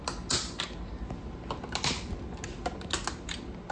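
Irregular sharp clicks and taps, about a dozen, with louder snaps about half a second in and about two seconds in.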